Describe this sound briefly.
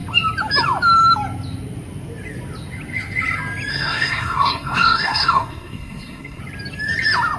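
Black-naped oriole (kepodang) calling.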